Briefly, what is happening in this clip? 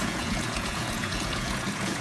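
Steady running water, a continuous hiss and splash that does not change.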